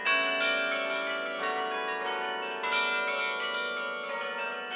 Rue de la Maurienne, Dunkerque, France - Carillon de Dunkerque
Dunkerque (département du Nord)
Carillon - beffroi du Dunkerque
Maître carillonneur : Monsieur Alfred Lesecq
France métropolitaine, France, 27 June